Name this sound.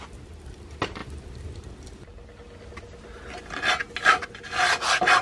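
grater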